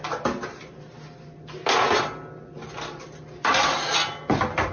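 Aluminium leg frame being fitted onto the steel case of a London Sunshine portable charcoal grill: several metal clanks and rattles, the loudest about two seconds in and again near four seconds, with lighter clicks between.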